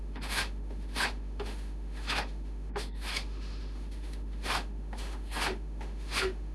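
Plastic ID card spreading lightweight filler over a model plane's fuselage, in about a dozen short scraping strokes that come every half second to a second. A steady low hum runs underneath.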